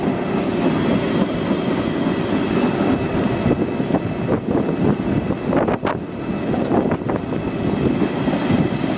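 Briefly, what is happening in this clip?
Koops bulb harvester running in the field, a steady dense clatter of its conveyors and sieves carrying tulip bulbs and clay, with a faint steady high whine over it.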